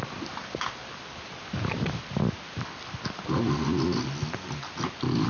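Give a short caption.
A bulldog growling and grunting in play with a kitten, in three short rough bouts, with scattered knocks and clicks of scuffling between them.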